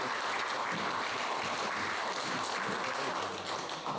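Crowd applauding, many hands clapping at a steady level and thinning out near the end.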